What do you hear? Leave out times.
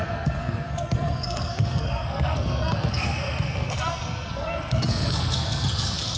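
Live indoor basketball play: a basketball bouncing on a hardwood court, with sneakers squeaking and players calling out, echoing in a large gym hall.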